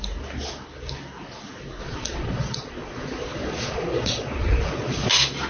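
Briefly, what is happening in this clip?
Small neodymium magnetic balls clicking as they snap onto one another and are pressed into place by hand.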